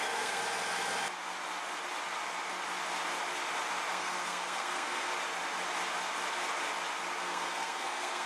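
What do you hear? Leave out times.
Shopsmith Mark V woodworking machine running: a steady motor hum and whine with several held tones over a broad hiss.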